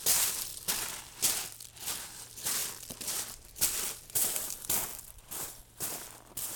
Cayeux-sur-Mer, France - Walking on the pebbles
Walking on the pebbles on a solitary shingle beach.
1 November 2017